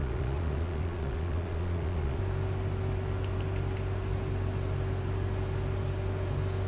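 Steady low electrical hum with a faint constant tone over room noise, and a few faint ticks around the middle; no programme sound plays.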